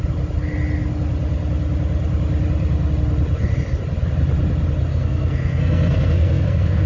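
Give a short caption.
Diesel engine of an approaching passenger train running with a steady low drone that slowly grows louder as it nears.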